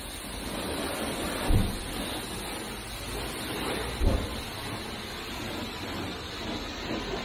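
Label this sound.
pressure washer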